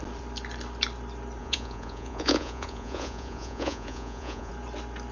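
A person chewing green grapes: faint, scattered small crunches and clicks.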